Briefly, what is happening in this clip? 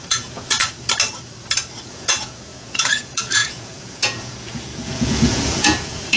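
Ground beef and sliced button mushrooms sizzling in a large aluminium pot, while a metal spoon stirring them clinks and scrapes against the pot in quick runs of sharp clicks.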